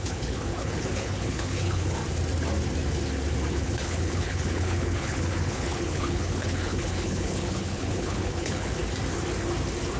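Food sizzling on a gas range over a steady low hum, with a few light clinks of metal as sautéed vegetables and sauce are tipped from a stainless saucepan into a takeout container.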